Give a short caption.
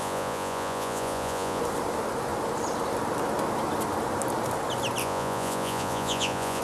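Small finches, pine siskins and American goldfinches at a nyjer seed feeder, giving short high chirps now and then in little clusters. Under them runs a steady low background noise, with a few faint clicks.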